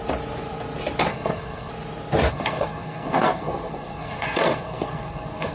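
A string of about eight light clicks and knocks as multimeter test probes are handled against the circuit board and plastic housing of an opened electric shower heater, the loudest knock a little past halfway. A faint steady hum runs underneath.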